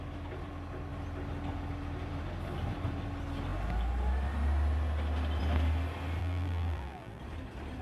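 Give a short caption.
Diesel garbage truck with an automated side-loader arm idling.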